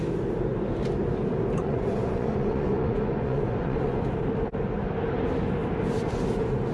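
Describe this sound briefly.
Steady road and tyre noise inside a Tesla's cabin while driving, with no engine sound.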